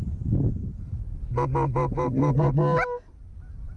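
Goose call blown in a fast run of about eight clucks over a second and a half, ending with a short higher note, calling to Canada geese that are coming in.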